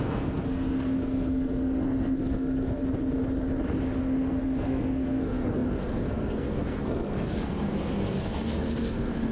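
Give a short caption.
Jet ski engine running steadily at speed over a constant rush of wind and water.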